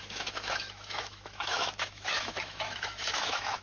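Excavation digging: hand tools scraping and crunching into dry earth and stones in quick, irregular strokes, over a steady hum.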